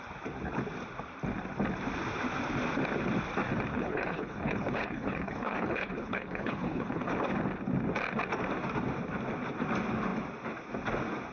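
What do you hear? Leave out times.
Sea water sloshing and waves washing around a sit-on-top kayak in a narrow rock gully, muffled by a waterproof camera housing.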